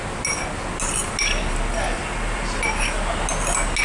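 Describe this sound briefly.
Metal spoon clinking against a dish while eating.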